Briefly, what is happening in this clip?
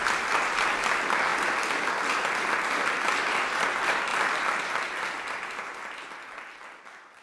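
Audience applauding: a few scattered claps.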